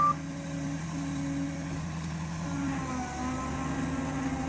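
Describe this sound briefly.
Diesel engine of a Liebherr 734 crawler dozer running under load while it struggles through deep bog mud.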